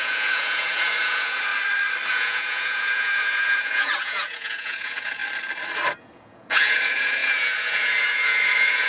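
Handheld circular saw running and cutting repeated passes across a 2x4 to notch it. About three and a half seconds in, the motor's pitch falls and it runs quieter. The sound cuts out for about half a second, then the saw spins back up with a rising whine and cuts on steadily.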